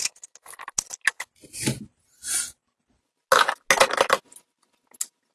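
Dry instant cup noodles shaken out of a foam cup into a glass coffee carafe: a scatter of light rattles, scrapes and clicks, with a cluster of sharper clinks and knocks about three and a half to four and a half seconds in.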